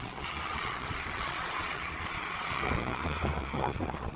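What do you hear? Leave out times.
Aer Lingus ATR-72 twin turboprop on its takeoff roll.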